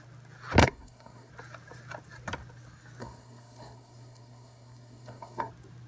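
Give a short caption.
Cardboard box being opened by hand: scattered knocks and clicks of the lid and flaps.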